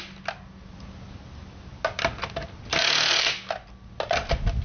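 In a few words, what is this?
impact wrench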